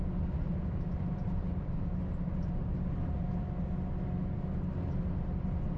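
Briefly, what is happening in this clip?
Volvo FH 540 truck's inline-six diesel running at a steady cruise.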